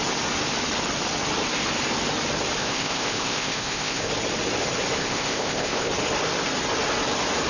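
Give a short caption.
Nitro-fuelled front-engine dragster engine running at a static fire-up, so loud that the recording is a dense, distorted wall of noise; its pitch shifts in steps a few times.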